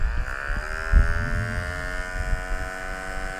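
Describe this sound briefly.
WLtoys K110 micro RC helicopter's electric motor and rotor spooling up on the ground.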